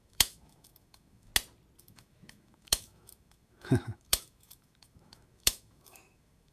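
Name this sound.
bump key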